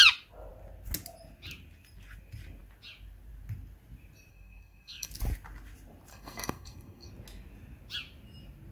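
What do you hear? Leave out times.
House sparrows chirping: a run of short, high chirps.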